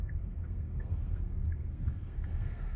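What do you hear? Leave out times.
Low, steady rumble of road and engine noise heard from inside a moving vehicle.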